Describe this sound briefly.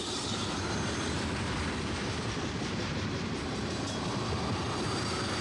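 Freight train cars (tank cars, boxcars and covered hoppers) rolling past: a steady rumble and clatter of steel wheels on rail. Brief high-pitched wheel squeals come and go several times.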